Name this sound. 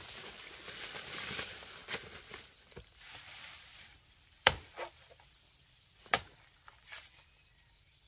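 dry leaves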